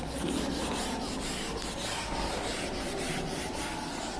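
A whiteboard eraser wiped back and forth across a whiteboard in quick rubbing strokes, about three to four a second.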